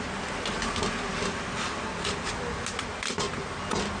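Irregular sharp clicks and ticks, about ten of them, from a laptop keyboard's metal backplate and the plastic top-case clips as the keyboard is pressed and pried loose; the loudest come about three and three and a half seconds in.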